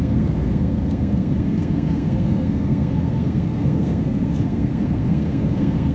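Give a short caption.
Cabin noise aboard an Airbus A320 in its climb after takeoff: a steady, loud, low drone of the engines and rushing air, with a faint steady whine over it.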